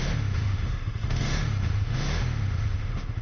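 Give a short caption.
Honda CB150R's single-cylinder engine revved in repeated throttle blips, its pitch rising and falling between them. The engine has run on 100% cooking oil in place of engine oil for over five months, and the owner finds it still smooth.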